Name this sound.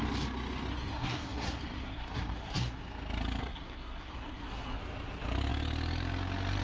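diesel engine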